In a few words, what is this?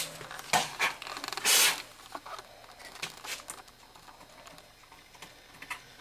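drill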